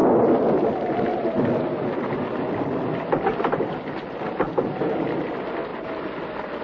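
Thunderstorm: a loud rumble of thunder dying away into steady heavy rain, with a few sharp cracks in the middle.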